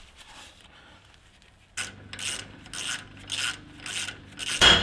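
Hand socket ratchet being worked back and forth on a tie-rod-end nut, clicking in strokes about two a second. Near the end a loud hammer strike on steel rings out.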